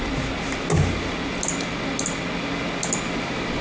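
A few faint computer mouse clicks over quiet room tone, with one louder click or knock about a second in.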